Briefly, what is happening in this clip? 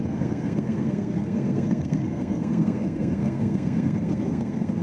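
Steady rumble of a moving passenger train heard from inside a closed air-conditioned coach.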